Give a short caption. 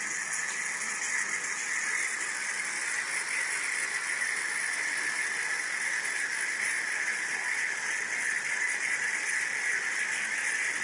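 Cecotec Matic-Ccino 7000 coffee machine's automatic milk system steaming and frothing milk, a steady high hiss as foam is laid onto coffee already in the glass.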